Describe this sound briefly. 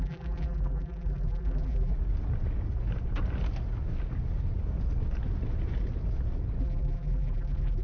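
Off-road 4x4's engine running steadily at low revs, heard from inside the cab while it crawls along a rutted muddy track, with a few knocks and rattles over the bumps.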